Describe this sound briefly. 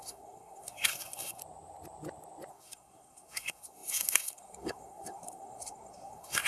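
Hands handling slime, pinching pieces off and pressing them into a small plastic container.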